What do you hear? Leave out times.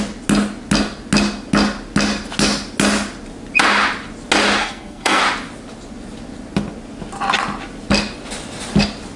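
Rubber mallet pounding Play-Doh on a tabletop.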